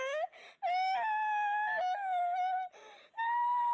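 Loud, high-pitched crying wails from a young child, three in a row, each held on a nearly steady pitch for one to two seconds with short breaths between.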